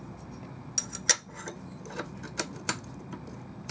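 Light metallic clicks and taps, about eight at uneven intervals, as a small steel angle and a steel square are handled and pressed against a steel frame stretcher.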